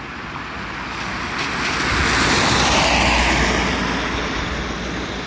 Soundscapes > Urban
auto19 copy
The car driving by was recorded In Tampere, Hervanta. The sound file contains a sound of car driving by. I used an Iphone 14 to record this sound. It can be used for sound processing applications and projects for example.
car, traffic, vehicle